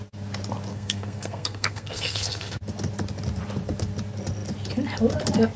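Typing on a laptop keyboard: a run of quick, irregular key clicks over a steady low electrical hum, broken twice by a brief gap.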